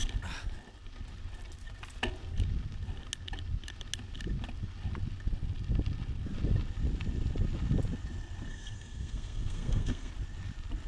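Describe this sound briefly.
Mountain bike riding over a rough dirt and gravel trail, heard from a camera on the bike: a steady low rumble of wind and jolting on the microphone, with frequent sharp rattles and knocks as the bike hits bumps.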